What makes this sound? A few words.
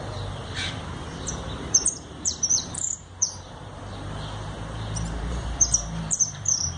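finch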